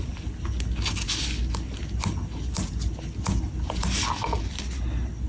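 A blue nitrile glove being pulled on by hand: soft crinkling with a scatter of sharp clicks and snaps, thickest about four seconds in.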